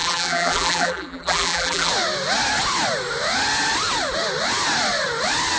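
GEPRC CineLog 35 cinewhoop drone's brushless motors and ducted propellers whining, the pitch rising and falling quickly with the throttle and briefly dropping about a second in.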